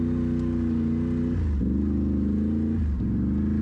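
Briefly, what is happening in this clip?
Can-Am Renegade XMR 1000 ATV's V-twin engine running under load while riding, its pitch rising and falling as the throttle is worked. There are a few brief drops off the throttle.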